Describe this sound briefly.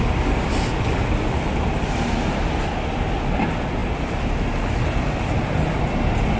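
Street traffic.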